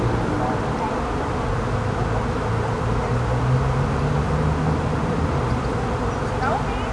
Prinzessinnengarten Moritzplatz, Prinzenstraße, Berlin - colony of bees
Prinzessinnengarten Berlin, suddenly a colony of bees appeared in the garden, gathering just above me in a tree.
(Sony PCM D50)